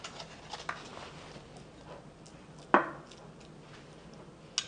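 Metal spoon stirring pickled mustard greens in a small ceramic bowl: soft scrapes and light clicks, then one sharp clink of spoon against bowl about three seconds in, with a brief ring, and a lighter click near the end.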